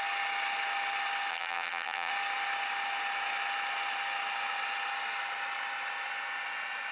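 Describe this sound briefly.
Non-directional beacon (NDB) heard through a Tecsun PL-660 receiver's speaker, picked up on an active ferrite loop antenna: a steady mid-pitched tone over loud static hiss.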